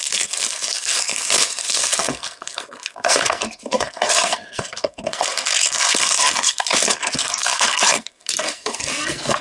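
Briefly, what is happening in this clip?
Clear plastic wrapping crinkling and tearing in irregular bursts as a sealed trading card box is unwrapped by hand.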